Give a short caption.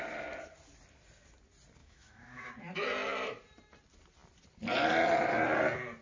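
Suffolk sheep bleating: about fifteen separate calls, some low and some higher-pitched, several with a wavering quaver.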